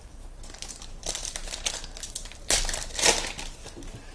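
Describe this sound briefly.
Foil trading-card pack wrappers crinkling and tearing open in the hands, in three main bursts with quieter rustling between.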